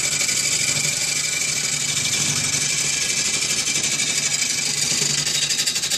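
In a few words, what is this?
wood lathe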